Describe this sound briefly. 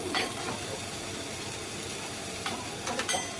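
Beef steak searing on a hot teppanyaki griddle, a steady sizzle, with a metal spatula scraping and clicking against the iron plate now and then.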